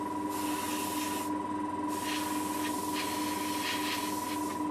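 Airbrush spraying paint in two bursts of hiss as the trigger is pressed and released, the first about a second long and the second nearly three seconds, over a steady motor hum.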